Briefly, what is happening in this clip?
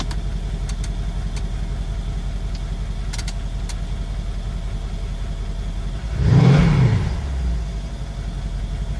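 Mercedes-Benz E 63 AMG S 4Matic's 5.5-litre biturbo V8 idling in Park and revved in bursts.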